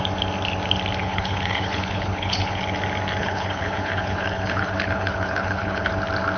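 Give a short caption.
Deer DR1280 espresso machine pulling a double shot: the pump starts suddenly and hums steadily while coffee streams into two cups, the pouring sound slowly falling in pitch.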